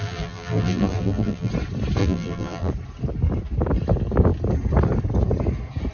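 Liquid sewage pouring from an upturned plastic drum down an Elsan disposal hole, coming out in irregular gulps and stopping near the end as the drum runs empty.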